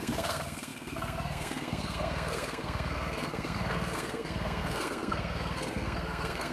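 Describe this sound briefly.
Cold start of a Craftsman GT6000's single-cylinder diesel engine.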